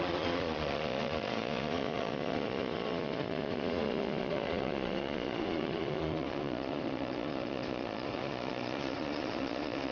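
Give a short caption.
Solaris Urbino 15 city bus under way: its diesel engine and drivetrain run continuously.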